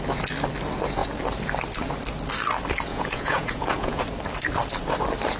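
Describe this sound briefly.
Close-miked biting and chewing of a ring-shaped sausage, a steady run of short sharp mouth clicks.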